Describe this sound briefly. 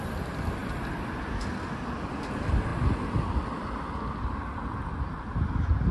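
Road traffic on a busy city street, a steady hum of passing cars, with wind buffeting the microphone in low gusts.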